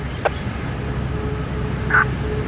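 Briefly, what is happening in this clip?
Radio scanner receiving siren-activation paging tones.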